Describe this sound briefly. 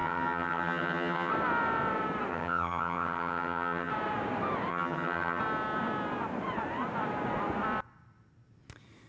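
A colony of Magellanic penguins calling.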